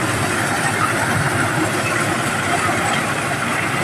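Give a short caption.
Diesel-engine-driven corn sheller running steadily under load as corn is fed through it, giving a continuous dense mechanical noise while shelled cobs pour out of the chute.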